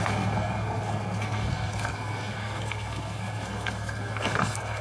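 A few wet, squelching footsteps in soft mud, over a steady low hum.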